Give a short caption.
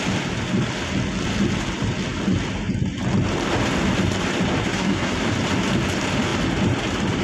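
Heavy rain drumming on a vehicle's roof and windscreen, heard from inside the cab: a steady, dense hiss with a deep rumble underneath.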